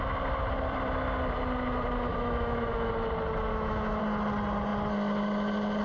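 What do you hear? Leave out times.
Onboard engine of a track-day vehicle running with its pitch falling slowly and steadily as the vehicle slows.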